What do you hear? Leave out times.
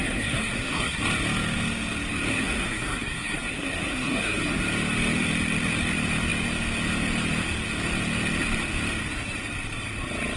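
ATV (quad bike) engine running while riding, picked up close by a camera mounted on the machine, its pitch climbing and easing off several times as the throttle is opened and closed.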